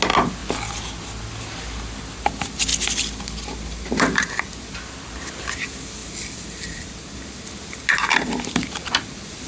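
A small plastic glitter pot being handled while glitter is poured from it: a few sparse clicks and knocks. The loudest comes about four seconds in, and a quick run of taps follows near the end.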